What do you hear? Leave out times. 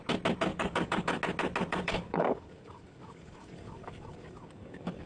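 Hand saw cutting wood, in several bursts of quick, short, evenly repeated strokes with pauses between.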